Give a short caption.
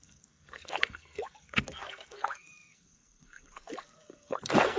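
Fish taking floating feed pellets at the water's surface: irregular splashy gulps and pops, about a dozen spread unevenly.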